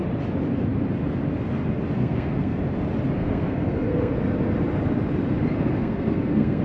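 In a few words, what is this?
freight train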